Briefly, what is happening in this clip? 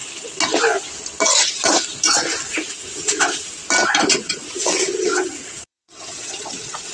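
A spatula scrapes and knocks against a pan while stirring fish-head masala sizzling in hot oil.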